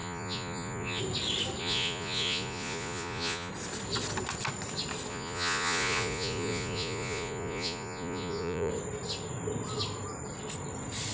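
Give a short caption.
Birds chirping, with paper rustling and sliding as a sheet is folded in half and creased by hand.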